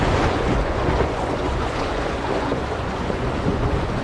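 Wind buffeting the microphone over the steady rush of water along a racing sailboat's hull.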